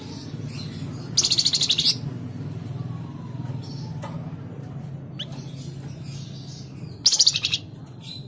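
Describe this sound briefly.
Caged flamboyan songbird calling.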